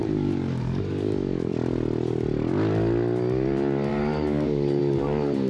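A 110cc four-stroke pit bike engine running hard under load. The revs dip and climb again several times as the throttle is rolled off and back on.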